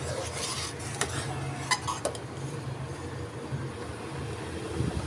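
A metal ladle stirs and scrapes through a steel saucepan of thick, curdled colostrum milk (boli), with a few light clinks against the pot over a steady low hum.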